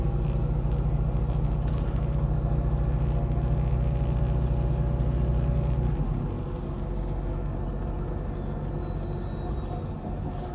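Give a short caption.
MAZ-103 city bus's diesel engine running under load, heard from inside the bus.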